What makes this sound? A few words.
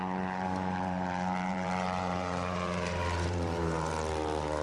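airplane engine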